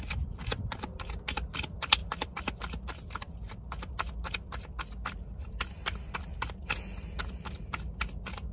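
Tarot cards being shuffled by hand: a dense, uneven run of quick card clicks and flicks.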